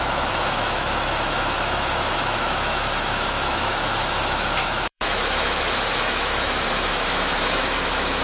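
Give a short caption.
Caterpillar 3126 diesel engine of a Ford F650 truck idling steadily.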